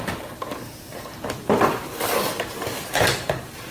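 Scissors cutting into a cardboard-and-plastic toy box: a few sharp snips and clicks of the blades, with rustling of the packaging between them.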